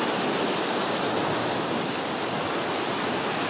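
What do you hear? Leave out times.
Mediterranean sea waves breaking and washing over a rocky shore.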